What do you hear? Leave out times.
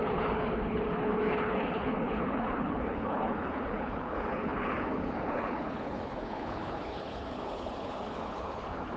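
Jet engines of a Qatar Airways Boeing 777 climbing away after takeoff.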